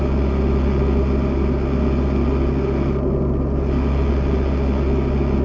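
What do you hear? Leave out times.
Cessna 172 SP's four-cylinder Lycoming IO-360 engine and propeller running steadily in flight, heard as a constant drone inside the cabin.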